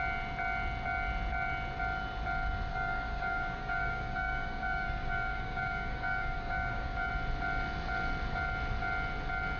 礁溪鄉大義村, Yilan County - Beside the railway crossing
Beside the railway crossing, A train traveling through, Very hot weather, Traffic Sound